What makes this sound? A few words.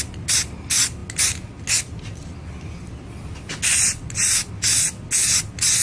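spray can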